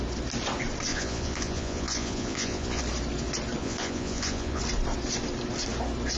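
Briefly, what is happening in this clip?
Scattered faint clicks and rustles of trading cards and a cardboard card box being handled, over a low steady hum.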